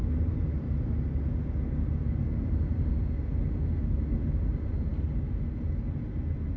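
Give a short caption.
Steady road and engine noise inside a moving car's cabin.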